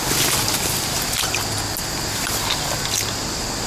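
Footsteps through dense brush, with about four sharp snaps of cracking twigs spread over a couple of seconds, over a low steady hum.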